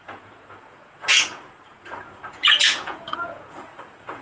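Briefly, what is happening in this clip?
A gloved hand kneading soft butter-and-cornstarch dough in a glazed clay bowl: faint squishing and rubbing, broken by about four sharp, louder sounds where the hand meets the bowl.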